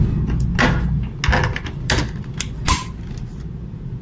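Several sharp plastic clicks and knocks, spaced irregularly, as an RJ45 Ethernet cable plug is handled and pushed into a computer's network port. The sharpest click comes about three seconds in, as the plug latches home.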